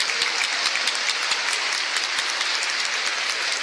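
Large crowd applauding: scattered claps thicken into dense, steady applause.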